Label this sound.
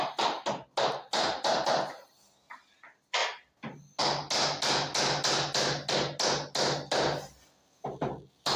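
hammer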